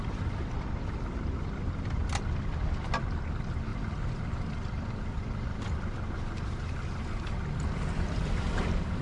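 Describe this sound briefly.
A small fishing boat's engine runs steadily with a low rumble, and a few sharp clicks sound now and then.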